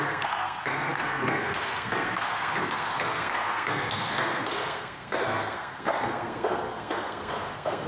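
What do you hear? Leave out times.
Table tennis rallies: the ball clicking in quick succession off the bats and the table, with the clicks ringing in a bare, echoing room.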